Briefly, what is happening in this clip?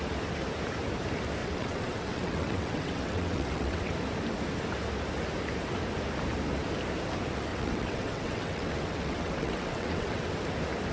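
Heavy rain falling in a steady downpour, an even unbroken hiss of water.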